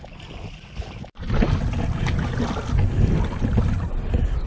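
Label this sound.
wind noise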